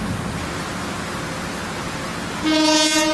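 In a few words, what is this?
train horn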